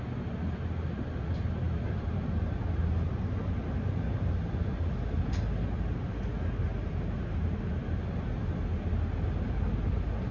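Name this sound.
bus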